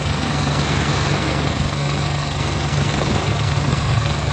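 Diesel tractor engine running steadily while the tractor drives along the road, a constant low hum with no change in speed.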